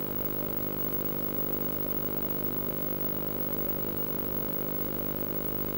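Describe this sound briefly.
Steady electrical hum: a set of evenly spaced steady tones over a faint hiss, unchanging.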